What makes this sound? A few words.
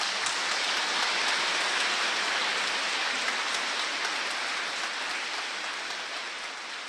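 applause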